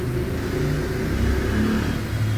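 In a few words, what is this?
rumble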